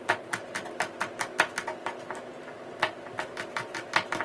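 Chef's knife slicing chillies on a bamboo cutting board: a quick, even run of blade taps, several a second, pausing briefly about two seconds in before resuming.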